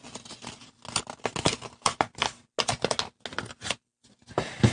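Origami paper crinkling and crackling as hands fold and crease it, in quick crackles with a short lull about four seconds in.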